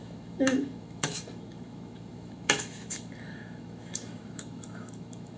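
Metal spoon clinking and scraping against a plate as food is scooped up. There are a few sharp clinks, the loudest about two and a half seconds in, and lighter ticks near the end.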